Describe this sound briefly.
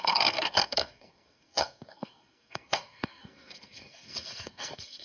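A DVD disc being loaded by hand into a portable DVD player: a burst of rustling handling noise.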